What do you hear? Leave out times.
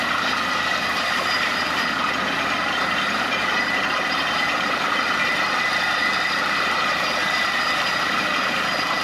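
Borewell drilling rig running steadily, its engine drone mixed with the rush of water and slurry being blown up out of the bore casing. The water gushing from the hole is the sign that the bore has struck water.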